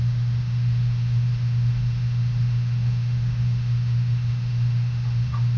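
Steady low electrical hum, one unchanging tone with faint hiss over it.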